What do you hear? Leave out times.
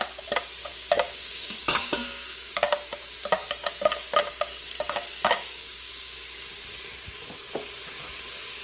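Diced onion sizzling in hot olive oil in the stainless inner pot of a Mealthy Multipot electric cooker on sauté, a steady hiss.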